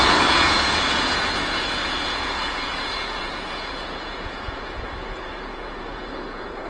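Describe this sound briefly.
Passenger train passing at speed over snow-covered track.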